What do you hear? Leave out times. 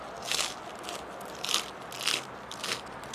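Crisp fresh lettuce being bitten and chewed close to the microphone.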